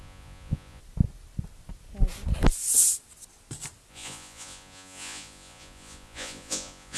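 Handling noise from a plastic food container being picked up and moved on a countertop: a series of soft thumps and knocks, the loudest about two and a half seconds in, then a short rustle and a few faint clicks.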